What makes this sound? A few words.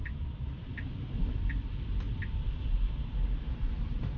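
turn signal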